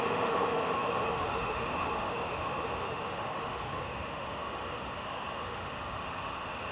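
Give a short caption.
Diesel multiple unit train running on the main line, its engines humming steadily with rail noise.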